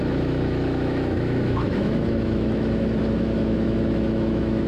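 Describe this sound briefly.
Craftsman 522 snowblower's 5 hp Tecumseh Snow King engine running at high speed.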